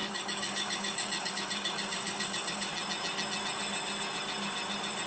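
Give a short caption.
Kearney & Trecker horizontal milling machine running under power, its spindle gearing and arbor-mounted cutter turning with a steady hum and a strong low tone.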